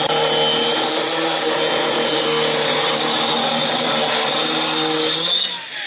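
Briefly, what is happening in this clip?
A few light clicks.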